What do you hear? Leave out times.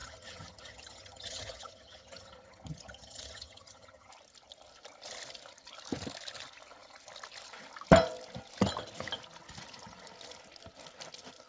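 Water trickling from a plastic water tank's tap into a metal washing basin as tea glasses are rinsed, with small knocks of glassware throughout.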